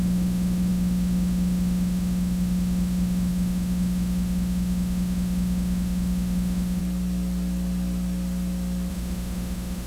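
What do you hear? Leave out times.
Loud, steady electrical hum: a low, unchanging buzzing tone with fainter higher overtones.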